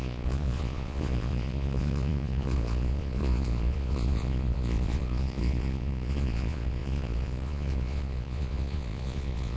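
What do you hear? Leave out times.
Freight train of tank cars rolling past, its steel wheels rumbling steadily on the rails, with scattered sharp clicks from the wheels.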